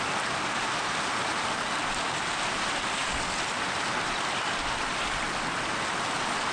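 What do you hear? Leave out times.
Steady rushing of flowing river water.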